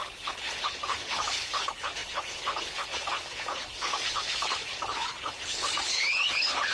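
A nesting waterbird colony calling: a dense chorus of short, rapid calls, with a few rising whistled notes near the end, when it grows louder.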